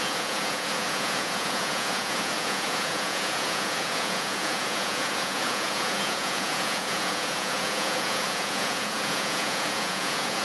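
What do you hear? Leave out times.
Loud, steady rushing noise of running factory machinery, unbroken throughout, with a faint steady tone in it.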